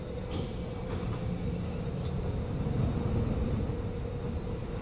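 Alstom Movia R151 metro train standing at the station platform, its equipment giving a steady hum. A short hiss comes about half a second in.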